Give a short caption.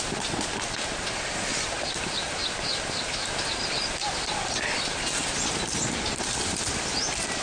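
Small wood fire crackling faintly.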